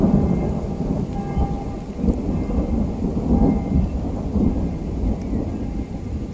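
Rolling thunder rumbling low, swelling in several waves and easing off near the end, with rain falling.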